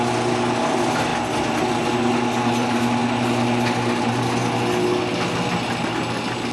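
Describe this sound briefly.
Electric garage door opener running as it raises the door.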